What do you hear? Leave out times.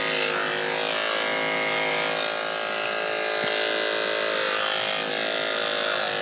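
Electric dog grooming clippers running with a steady hum as they trim the fur on a dog's paw and lower leg.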